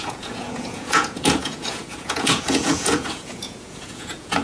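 A CR2032 coin cell being fitted into a plastic battery holder on a circuit board: a handful of small, sharp clicks spread over a few seconds as it is pressed and seated.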